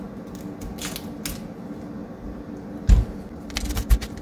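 A chef's knife cutting into the core of a raw cauliflower, with crisp snaps and clicks, and two heavier thuds against the cutting board a little after three seconds and about four seconds in, the first the loudest.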